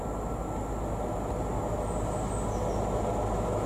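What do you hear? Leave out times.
High Speed Train led by Class 43 power car 43321, its MTU V16 diesel droning louder as it approaches and passes.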